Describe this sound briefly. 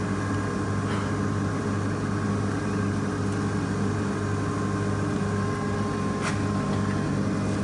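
Baader 694 meat-bone separator running steadily under load as it presses cod into mince, a constant low hum with a deep drone. A few short clicks come now and then.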